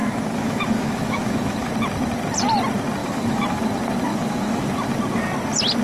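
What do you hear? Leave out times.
Scattered bird calls over a steady low rumble: many faint short calls.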